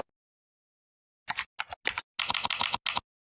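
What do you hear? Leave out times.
Typing on a computer keyboard.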